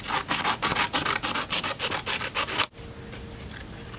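Scissors snipping through construction paper in quick, regular cuts. They stop abruptly about three seconds in, and a few fainter snips follow.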